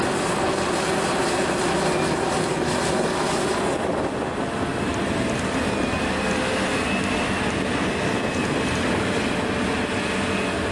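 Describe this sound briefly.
Heavy diesel machinery running steadily: a Liebherr 974B excavator's engine and hydraulics and the articulated dump trucks it loads.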